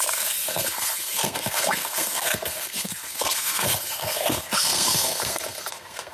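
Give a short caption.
Face being washed by hand at close range.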